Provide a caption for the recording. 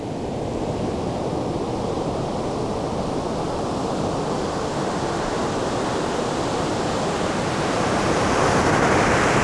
Soundscapes > Nature
waves - sandspit - 12.10.25
Choppy waves breaking on a sandy shore.
ocean, beach, sea